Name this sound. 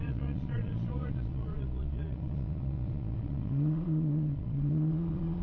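car engine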